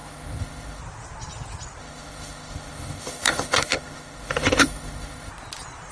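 Dry sapling twigs snapping and knocking as someone pushes through them: three sharp cracks in quick succession, then a shorter rattling group about a second later, over a quiet background.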